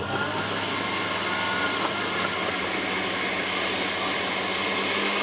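Domo countertop blender starting up and running steadily, its motor whirring with a constant low hum as it purées kiwi and yogurt, below its top speed.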